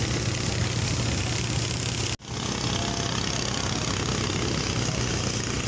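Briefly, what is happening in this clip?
A wooden river taxi boat's engine drones steadily under a constant rush of water and wind, heard aboard the moving boat. The sound breaks off abruptly for a moment several times.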